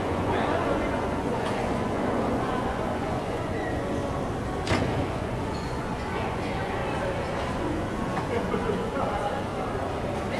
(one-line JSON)
{"title": "Ascolto il tuo cuore, città. I listen to your heart, city. Several chapters **SCROLL DOWN FOR ALL RECORDINGS** - Terrace May 5th afternoon in the time of COVID19 Soundscape", "date": "2020-05-05 14:10:00", "description": "\"Terrace May 5th afternoon in the time of COVID19\" Soundscape\nChapter LXVII of Ascolto il tuo cuore, città. I listen to your heart, city\nTuesday May5th 2020. Fixed position on an internal terrace at San Salvario district Turin, fifty six days (but second day of Phase 2) of emergency disposition due to the epidemic of COVID19\nStart at 2:10 p.m. end at 2:57 p.m. duration of recording 47'17''", "latitude": "45.06", "longitude": "7.69", "altitude": "245", "timezone": "Europe/Rome"}